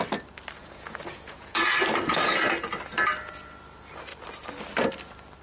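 Archery gear being handled while bows are checked for draw weight: sharp clicks and clinks, a brief rustling scrape with knocks in the middle, and a click that leaves a short metallic ring a little after three seconds in.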